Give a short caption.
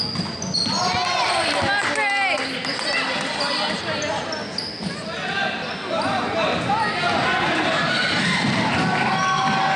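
Basketball bouncing on a gym floor during a game, with many voices of spectators and players talking and shouting over it.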